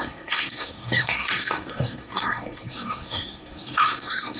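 Pop Rocks popping candy crackling as it is eaten: a steady fizz of many small, irregular pops, with a few sharper pops among them.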